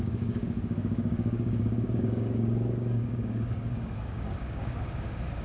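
Truck engine running steadily, its note easing off a little over three seconds in, with a sharp knock at the very start.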